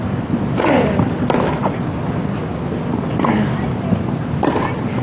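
Tennis ball struck by rackets in a rally: four sharp pops, the first two close together, the next two about a second and more apart, over a steady low background noise.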